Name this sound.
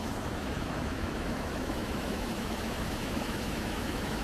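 weir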